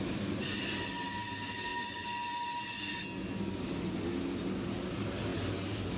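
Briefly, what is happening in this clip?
Norfolk Southern freight cars rolling past with a steady rumble and clatter of wheels on rail.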